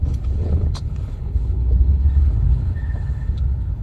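Steady low rumble of a moving car heard from inside the cabin, with a single light click about a second in.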